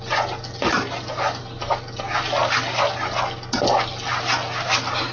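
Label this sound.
stirring spoon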